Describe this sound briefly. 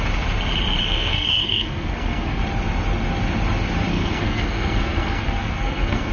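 Belt-driven sugarcane juice crusher running steadily, its gears and rollers turning and crushing cane with a continuous mechanical noise.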